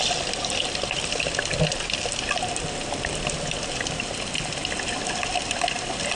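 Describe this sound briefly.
Muffled underwater sound of a swimmer diving in shallow sea: faint bubbling and water movement, with many small scattered clicks and crackles.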